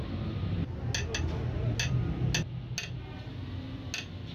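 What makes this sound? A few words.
wrench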